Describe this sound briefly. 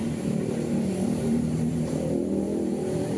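Street traffic: a motor vehicle engine running steadily over a constant low rumble.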